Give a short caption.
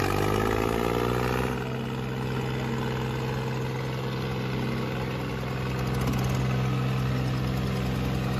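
Diesel tractor engines of a John Deere 5050 and a New Holland 3630 running hard under load, the two tractors chained together pulling against each other.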